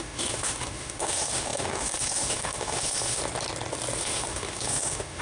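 A person drinking water in gulps from a plastic water bottle: faint, irregular gurgling of the water in the bottle and swallowing, starting about a second in.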